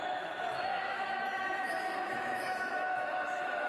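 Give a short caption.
A basketball game in a sports hall: the ball bouncing on the court and sneakers squeaking, under the shouts and chatter of players and spectators echoing in the hall.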